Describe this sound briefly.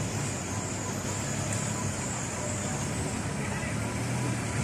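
Street traffic noise: vehicle engines running steadily.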